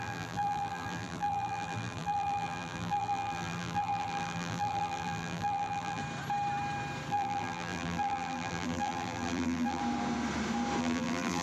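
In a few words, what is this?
freight train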